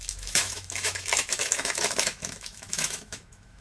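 Foil trading-card pack wrapper crinkling as it is handled and opened, a dense rapid crackle that stops about three and a half seconds in.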